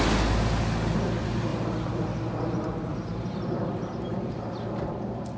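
A road vehicle passing, loudest at the start and fading away over about two seconds, followed by quiet street ambience with a few faint ticks.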